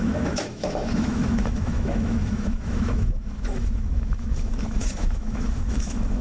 ostrava, lunapark III, day after